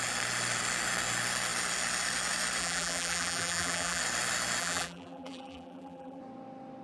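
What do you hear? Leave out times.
Arc welding on the steel sawmill carriage: a steady crackling sizzle from the welding arc.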